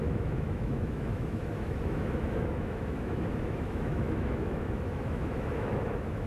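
Fagradalsfjall volcano's eruption rumbling: a loud, steady, deep rumble from the crater's lava lake, with no separate blasts.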